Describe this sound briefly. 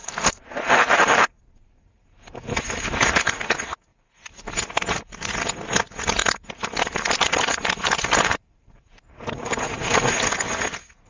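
Candy packaging handled in a string of short bursts that stop abruptly.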